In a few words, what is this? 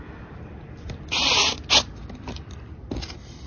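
impact driver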